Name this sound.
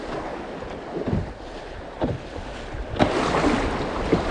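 rapids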